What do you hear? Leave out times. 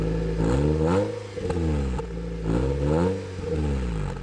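Nissan Note Nismo S's 1.6-litre four-cylinder running through a Nismo titanium muffler.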